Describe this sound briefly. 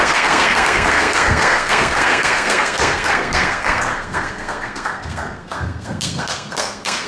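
Audience applauding.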